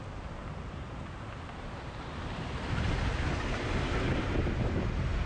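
Wind buffeting a low-mounted action camera's microphone, with an SUV driving up over fresh snow; its tyres and engine grow louder from about halfway through as it passes right over the camera.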